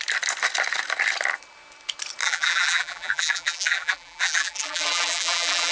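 Aluminum foil HVAC tape crinkling and crackling as it is wrapped and pressed around a PVC pipe joint, in short irregular bursts of small clicks. From about four and a half seconds in, only a faint steady hiss with a low hum remains.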